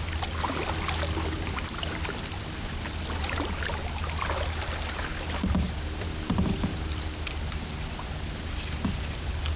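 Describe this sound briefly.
Steady high-pitched chorus of insects.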